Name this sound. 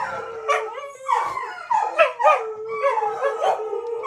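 dog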